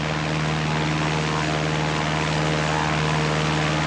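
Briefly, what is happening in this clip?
Single-engine light aeroplane's piston engine and propeller running steadily in flight, a constant drone that holds one pitch throughout.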